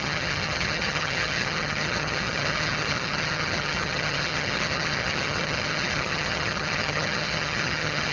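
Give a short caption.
Motorbike engine running steadily while riding at road speed, under a constant rush of wind and road noise on the microphone.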